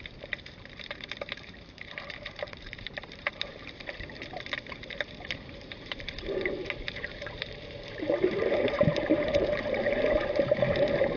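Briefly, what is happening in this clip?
Muffled underwater sound heard through a camera housing: water gurgling and sloshing around the camera, with scattered clicks and knocks.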